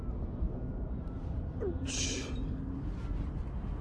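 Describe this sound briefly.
Steady low rumble of wind on the microphone.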